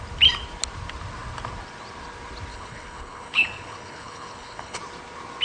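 A bird giving a short, sharp call three times, about two seconds apart, over a faint steady hum. A low rumble underneath stops about one and a half seconds in.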